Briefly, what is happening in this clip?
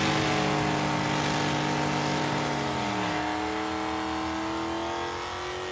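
Drag-race cars at full throttle: a loud, dense engine rumble for most of the first two-thirds.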